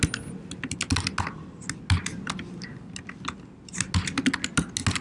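Typing on a computer keyboard: quick, irregular key clicks in two runs, thinning out in the middle before picking up again about three-quarters of the way through.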